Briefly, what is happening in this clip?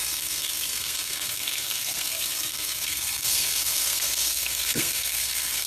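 Fish frying in hot oil in a nonstick pan: a steady sizzle.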